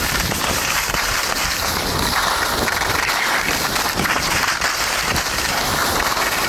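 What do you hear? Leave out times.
Steady, loud rush of wind noise on the microphone mixed with the scrape of sliding over packed snow during a downhill run.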